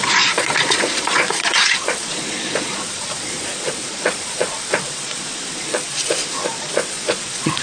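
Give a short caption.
An e-reader's cardboard box and its packaging being handled by hand.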